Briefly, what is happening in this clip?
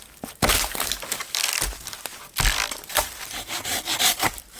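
Dry dead branches being broken up for firewood.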